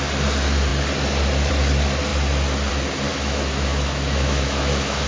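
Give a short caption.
Rotec R2800 seven-cylinder radial engine running steadily on a test stand, its propeller turning, during a warm-up run.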